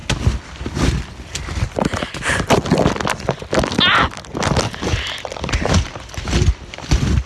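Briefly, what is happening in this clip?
Irregular thuds and crunches of a person bouncing and moving about on a snow-covered trampoline mat.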